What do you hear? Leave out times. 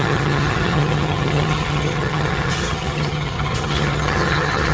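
Scania 144G 460's V8 diesel running steadily at a raised idle while the hooklift holds its tipped container of firewood.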